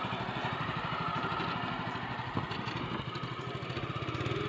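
Small long-tail boat engine running steadily.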